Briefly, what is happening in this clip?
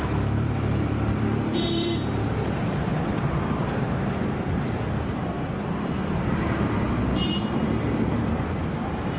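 Street traffic noise: vehicle engines running and passing.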